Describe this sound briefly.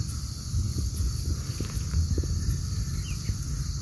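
Summer outdoor ambience: a steady high insect drone over a low rumble of wind, with a few faint short chirps and soft clicks scattered through it.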